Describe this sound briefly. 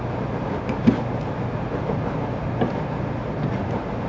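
Steady background hum and noise, with a few short clicks and taps scattered through as a screwdriver drives screws into the plastic rear housing of a DeWalt angle grinder.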